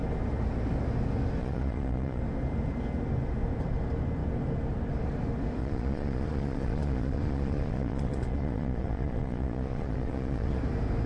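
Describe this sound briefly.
Scania DC9 five-cylinder diesel engine of a Scania K280UD double-decker bus pulling hard on the move, heard from inside the passenger cabin as a steady low drone with a faint steady whine over it.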